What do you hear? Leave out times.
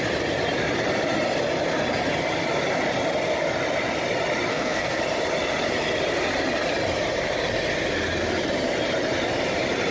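Electric-hauled intermodal freight train passing close by.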